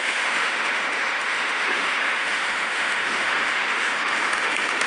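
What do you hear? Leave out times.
Audience applauding steadily.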